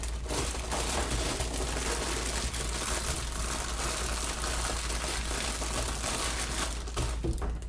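Clear plastic bags crinkling and rustling as a bundle of small bags of diamond-painting drills is pushed back into a larger plastic bag by hand. The crinkling is continuous and dies down near the end.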